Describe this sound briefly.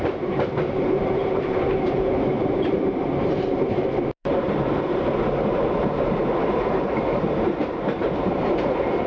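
London Underground D stock train running at speed, heard from inside the carriage.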